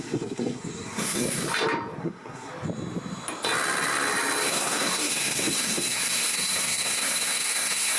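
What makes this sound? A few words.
power ratchet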